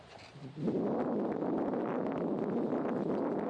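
Off-road vehicle driving along a dirt trail, with a loud, steady rush of wind and running noise on the microphone that sets in about half a second in.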